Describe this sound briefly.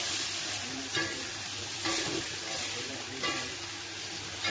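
Wild mushrooms sizzling in a steel wok while a metal spatula stirs and scrapes them, with four sharper scrapes of the spatula against the wok.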